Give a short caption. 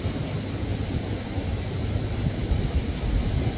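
Summer seashore ambience: a steady low rumble of the sea, with a high, evenly pulsing insect chorus above it.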